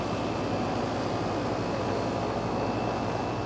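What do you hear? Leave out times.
Steady hiss with a low hum from running machinery, even in level throughout.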